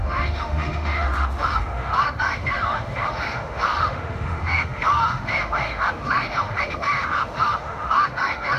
Speech > Solo speech
Nam sell food say 'Nem tro, nem huê thạch, lai vung 20 ngàn hộp, Ngon! Pa tê, chả lụa, chả huế, ngôn!'. Record use iPhone 7 Plus smart phone 2025.05.12 20:32
sell, nem, food, business